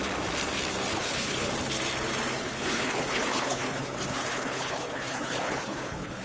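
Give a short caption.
Helicopter flying overhead with a sling load, its rotor and engine making a loud, steady noise that eases off slightly as it draws away.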